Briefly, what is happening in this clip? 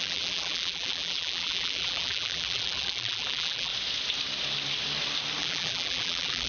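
Heavy rain pouring onto a wet street and pavement, a steady dense hiss, with a low rumble coming and going underneath.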